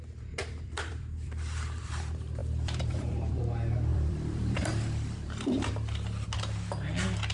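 Scattered clicks and light knocks from hands working the controls and plastic housing of a Stihl 066 Magnum chainsaw, with one sharper knock about four and a half seconds in, over a steady low hum.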